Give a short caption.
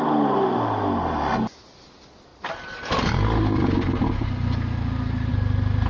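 A Mercedes-AMG C43 estate's twin-turbo V6 exhaust revved in quick blips.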